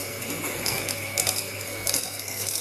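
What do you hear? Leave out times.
Handheld electric mixer starting up and beating cream in a bowl.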